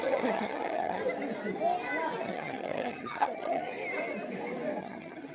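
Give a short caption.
Many voices talking at once: the chatter of a large crowd, with some voices standing out now and then.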